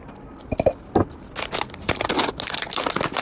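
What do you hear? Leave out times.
Dried fruit pieces dropped and pushed by hand into a small glass jar, clinking and rattling against the glass, with crinkling of plastic packaging between handfuls.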